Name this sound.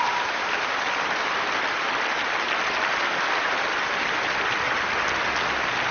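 audience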